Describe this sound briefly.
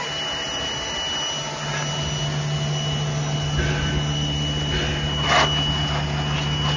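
Steady mechanical hum and hiss from a heritage steam train.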